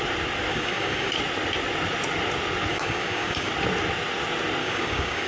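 A metal spoon scoops boiled rice in a steel pot, giving soft rustling and a couple of sharp clinks of spoon on pot, one about two and a half seconds in and one near the end, over a steady background hiss.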